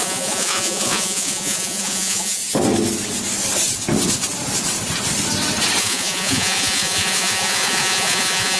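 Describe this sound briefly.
Tap water pouring and splashing over an aluminium pressure cooker standing in a basin of water in a sink, quick-cooling it so the pressure drops before opening.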